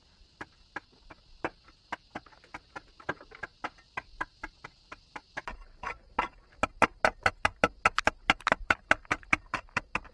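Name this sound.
chopping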